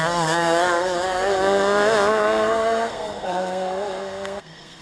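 Rally car engine working hard, its note wavering up and down with the throttle as the car comes past. It drops away abruptly near the end.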